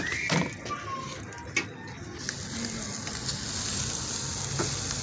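Pieces of meat sizzling on the grate of a charcoal barbecue grill over glowing coals, a steady hiss that sets in about halfway through. A few sharp clicks come near the start.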